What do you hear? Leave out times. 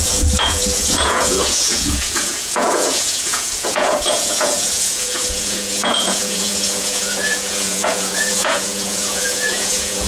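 Dishes and cutlery clinking and knocking in a kitchen sink under a running tap.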